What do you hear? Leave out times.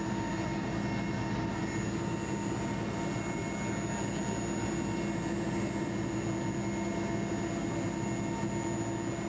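Mil Mi-8 helicopter in flight, heard from inside, with the steady whine of its twin turboshaft engines and transmission in several held tones.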